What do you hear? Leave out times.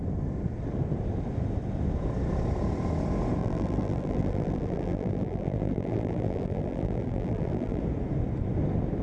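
Steady rush of wind on the microphone of a moving 125cc scooter, with the scooter's engine running underneath at cruising speed.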